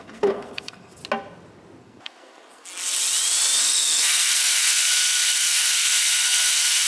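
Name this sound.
electric drill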